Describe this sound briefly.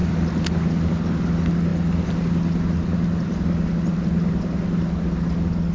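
Bass boat's outboard motor running at a steady cruising speed, an even drone over the rush of water along the hull.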